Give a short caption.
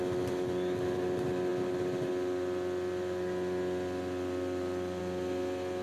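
Lake Amphibian's pusher engine and propeller running steadily, heard from inside the cabin, with a rushing of water along the hull.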